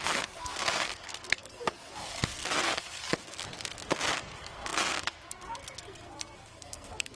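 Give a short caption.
Fireworks going off: several short hisses of launching rockets and a run of sharp bangs and crackles.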